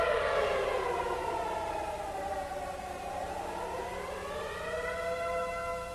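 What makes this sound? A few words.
siren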